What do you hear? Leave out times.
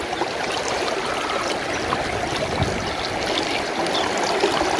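Muddy river water rushing and splashing steadily around people wading waist-deep through the current, with many small splashes.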